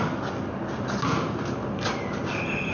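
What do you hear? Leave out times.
Basketball bouncing on concrete in separate thuds as it is dribbled.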